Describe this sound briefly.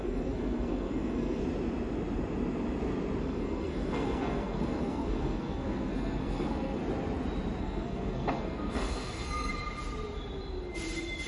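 New York City subway train arriving in the station.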